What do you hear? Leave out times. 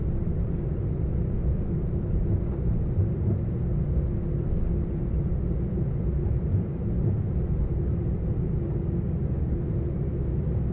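Airbus A319 cabin noise while taxiing after landing: a steady, loud rumble of the jet engines at idle and the rolling aircraft, with a steady hum.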